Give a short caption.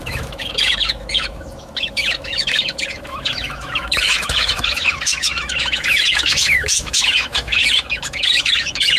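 A flock of budgerigars chattering.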